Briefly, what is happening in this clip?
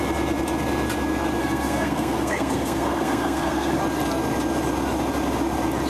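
Boeing 737-800 cabin noise heard beside its CFM56-7B turbofan engine during the climb: a steady engine rumble with several high whining tones.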